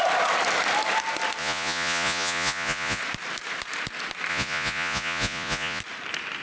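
Audience applause dying down, then settling into a run of rhythmic clapping at about three to four claps a second that stops a second before the end.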